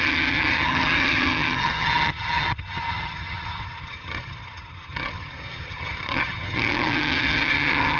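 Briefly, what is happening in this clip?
Dirt bike engine heard from the rider's helmet, revving up through the gears and backing off again several times as the bike runs the track, with wind rushing over the microphone. The engine pitch climbs and falls in repeated surges, with brief dips where the throttle is shut.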